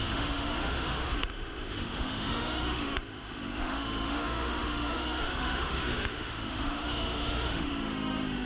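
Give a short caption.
Dirt bike engine running under way, its pitch climbing and falling again and again as it revs, with short sudden drops in between.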